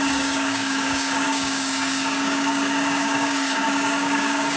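Upholstery extractor's vacuum motor running with a steady whine while its clear extraction tool is drawn over a cloth seat back.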